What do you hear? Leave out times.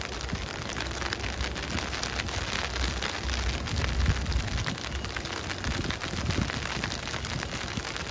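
Steady outdoor hiss of falling snow in a snowstorm, with wind rumbling on the microphone, the rumble swelling and easing.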